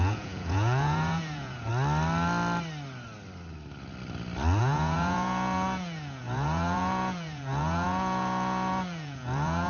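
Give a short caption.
A Tanaka 25cc two-stroke brush-cutter engine with a 34 mm bore, run bare without its shaft.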